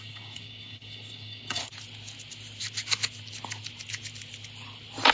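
Scissors cutting a small paper pull tab out of a printed sheet: a scatter of faint, irregular snips, with one sharp, louder click near the end.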